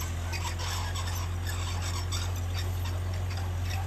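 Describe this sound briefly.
D60 crawler bulldozer's diesel engine running, with its steel tracks squealing and clanking as it moves.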